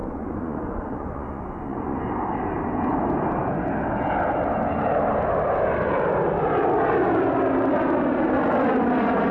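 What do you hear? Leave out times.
A McDonnell Douglas MD-83's two Pratt & Whitney JT8D-219 low-bypass turbofans at takeoff power as the jet climbs out and passes overhead.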